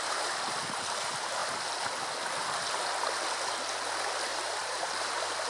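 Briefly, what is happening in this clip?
A steady, even rushing hiss that does not change throughout.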